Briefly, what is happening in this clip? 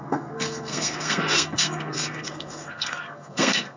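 Handling noise from a phone being moved around: scattered clicks and rustles over a steady low hum.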